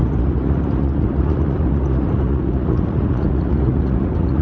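Steady low road and engine drone inside the cabin of a moving vehicle.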